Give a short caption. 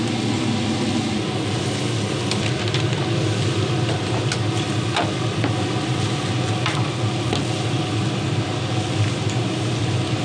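Hotteok pancakes frying in a shallow pool of oil on a flat griddle, a steady sizzle. Occasional short sharp clicks of metal utensils sound over it.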